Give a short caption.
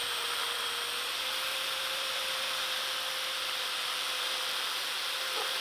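Angle grinder cutting steel.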